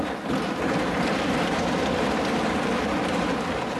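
Many members thumping their desks in applause, a dense rain-like patter. It builds in the first second, then holds steady.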